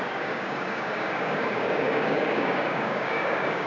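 Jet engines of a taxiing Czech Airlines airliner: a steady running noise with a faint high whine, growing slightly louder about halfway through.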